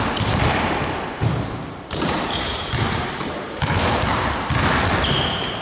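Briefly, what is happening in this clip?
Basketballs bouncing on a hardwood gym floor, with repeated hard bounces ringing through a large hall. Short high sneaker squeaks on the floor come and go.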